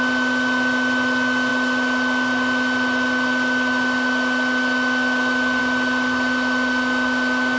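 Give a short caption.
Bee vacuum running steadily as its hose sucks honeybees off exposed comb: a constant motor hum with a steady high whine over it.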